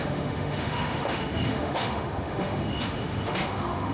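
Food court background noise: a steady din with a few sharp clinks or knocks, and runs of short, high-pitched beeps sounding twice.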